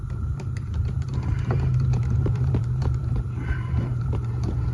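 Power-driven injector-sleeve rolling tool spinning in an injector bore of a Leyland 4/98 or 6/98 cylinder head. It makes a steady low hum with rapid, irregular light clicks, getting a little louder about one and a half seconds in. The rollers are not biting on the sleeve.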